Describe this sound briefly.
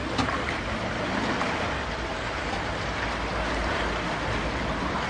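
Motorboat engine running in a lock chamber.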